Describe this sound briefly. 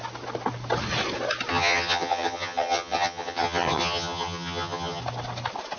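Scattered clicks, taps and short rustles of hands and a small screwdriver working on plastic and foam model-biplane parts while fastening the wing's flying wires and bolts, over a low steady hum.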